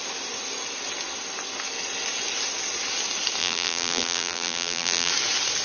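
Sliced vegetables frying in oil in a nonstick pan: a steady sizzle that grows a little louder near the end, with a few faint clicks of a silicone spatula.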